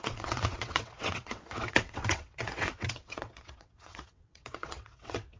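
Colored pencils clicking and knocking against a clear plastic package as they are slotted back into it one by one, with rustling of the plastic. The clicks come thick and fast for the first three seconds or so, then thin out to a few.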